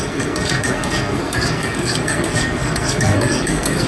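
Metal teaspoon stirring a drink in a ceramic mug, clinking lightly and repeatedly against the sides.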